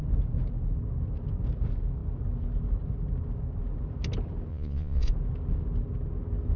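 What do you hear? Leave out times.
Steady low rumble of a car's engine and tyres on a wet road, heard from inside the moving car, with a faint steady engine hum.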